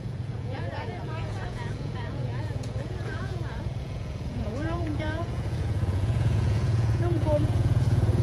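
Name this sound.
motorbike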